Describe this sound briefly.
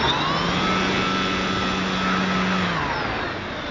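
Onboard audio of an FPV model aircraft in flight: steady rushing airflow over the camera.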